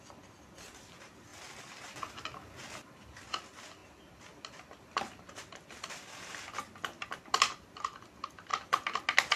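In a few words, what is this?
hand tools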